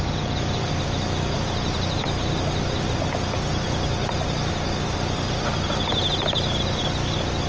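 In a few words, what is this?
insect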